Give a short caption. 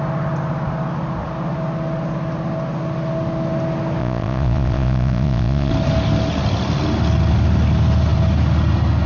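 Approaching freight train's lead diesel locomotive, a CP SD70ACU, heard before it comes into view: a steady engine hum that grows slowly louder.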